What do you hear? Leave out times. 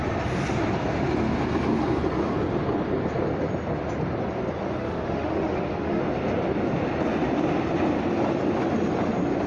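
G22CU-2 diesel locomotive passing with its engine running in a steady low drone.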